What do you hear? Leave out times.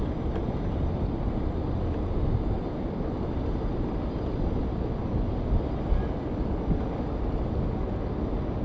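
Steady rumbling noise of a bicycle ride over block paving.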